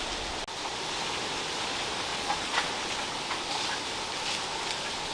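Steady, even hiss of outdoor forest ambience, with a brief cut-out about half a second in and a few faint ticks near the middle.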